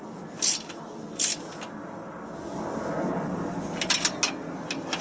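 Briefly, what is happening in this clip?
Hand work on an engine-bay pipe and its metal brackets: scattered clicks and knocks.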